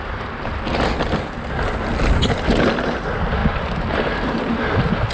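Specialized Rockhopper mountain bike rolling along a dirt trail: a steady rumble of tyres on the ground with scattered clicks and rattles, and one loud knock about two and a half seconds in.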